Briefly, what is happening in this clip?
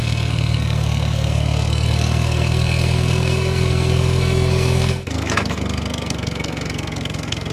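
Engine sound running steadily, dubbed over the unpowered toy tractors.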